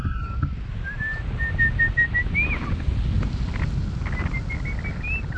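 Wind rushing over the microphone of a tandem paraglider in flight, with two short runs of high whistled notes that climb in pitch and end in a quick rise and fall.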